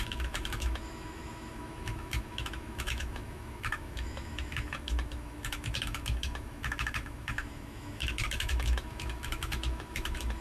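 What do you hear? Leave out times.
Typing on a BM43 40% mechanical keyboard fitted with Ms Piggy switches: quick runs of keystrokes broken by short pauses.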